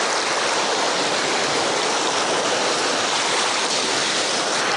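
Fast-flowing whitewater of a mountain river rushing steadily, with no breaks or separate splashes.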